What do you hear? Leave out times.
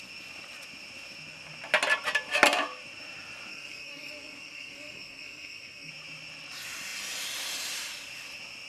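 Steady high-pitched drone of insects at two pitches throughout.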